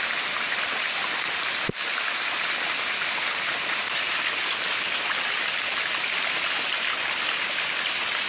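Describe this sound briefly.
A small waterfall splashing down a rock face.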